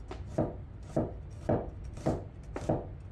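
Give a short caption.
Large kitchen knife chopping an onion on a thick wooden cutting board.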